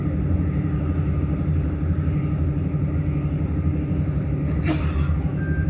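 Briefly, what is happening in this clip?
Steady running rumble of a passenger train heard from inside the carriage as it rolls along the rails.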